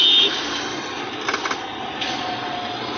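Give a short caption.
Vehicle horns honking in street traffic.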